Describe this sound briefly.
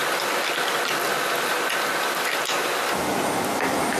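Soft, irregular clicks and small sticky pops from thick tteokbokki sauce as a spatula shifts halved boiled eggs around the pan, over a steady faint hiss.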